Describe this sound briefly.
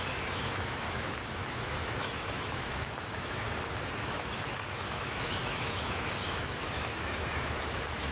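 Outdoor ambience: a steady hiss with faint, scattered bird chirps and a few small ticks.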